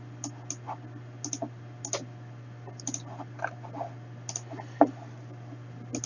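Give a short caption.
Computer keyboard typing: irregular keystrokes in short clusters over a steady low hum.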